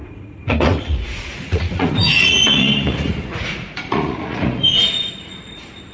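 Old Zremb passenger lift in operation: a run of metal clanks and knocks from its doors and mechanism. There is a squeal about two seconds in, then another clank about four and a half seconds in, followed by a thin high tone that holds for a few seconds.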